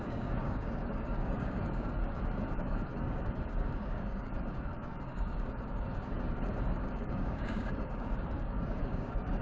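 Steady road and engine noise of a car cruising at highway speed, heard from inside the cabin, a constant low rumble.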